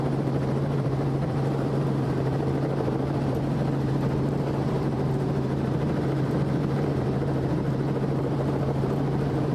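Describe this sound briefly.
Helicopter running steadily in flight, a loud even drone with a strong low hum, heard from inside the cabin.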